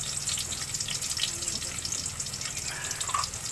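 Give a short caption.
Ingredients sizzling in hot oil in a pot over a wood fire: a steady crackling hiss full of small pops.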